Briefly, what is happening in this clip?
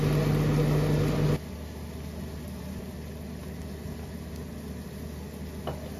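Diced chicken and sliced onion sizzling in oil in a frying pan while a spatula stirs and scrapes them.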